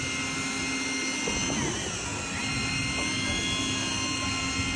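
Boat engine running steadily at idle, a constant mechanical hum, with a short falling squeak about two seconds in.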